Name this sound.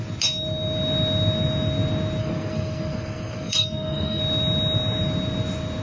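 sound-healing instrument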